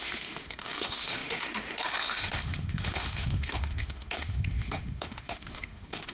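Thin shale slabs clinking and cracking in irregular sharp taps, as a hammer splits shale and loose pieces knock together. A low rumble runs through the middle.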